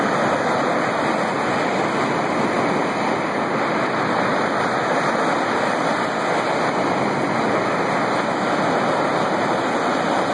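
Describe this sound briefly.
Lake waves breaking and washing up a pebble beach: a steady rush of surf with no single crash standing out.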